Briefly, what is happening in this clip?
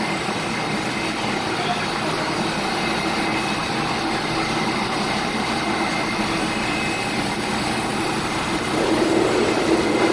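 R188 subway trains in an underground station.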